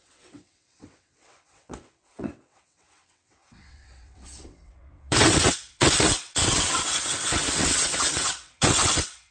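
A few light knocks of metal parts being handled, then a cleaning spray hissing in four bursts, the third about two seconds long, as hydraulic pump parts are cleaned of their protective coating.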